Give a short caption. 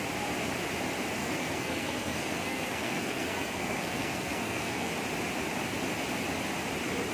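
Waterfall pouring into a rocky plunge pool and rushing off as a fast stream: a steady, unbroken roar of water.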